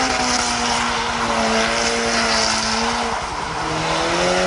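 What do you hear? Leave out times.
Turbocharged Honda DOHC VTEC four-cylinder engine in an all-wheel-drive EK Civic held at steady high revs while the car spins donuts, tyres squealing and smoking.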